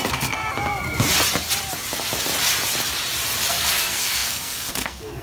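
Fireworks on a burning torito hissing loudly as they spray sparks. A falling whistle and crackles come in the first second, then a strong steady hiss from about a second in, with a sharp crack near the end.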